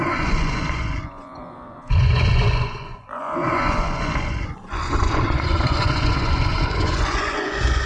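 Repeated loud animal roars in a fight between a lion and a Cape buffalo: four long calls with short breaks, the loudest just past one and a half seconds in, the last one drawn out to near the end.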